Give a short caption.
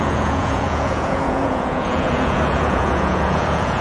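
Steady roar of a twin-turboprop airliner's engines on the runway, with a low drone underneath.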